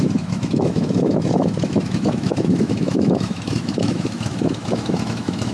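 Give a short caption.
An engine idling steadily, a low even hum.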